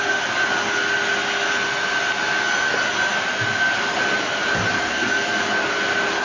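Cordless two-in-one wet-and-dry vacuum (vacuum and floor washer) running steadily, a high whine over a rush of air, as it is pushed over the floor.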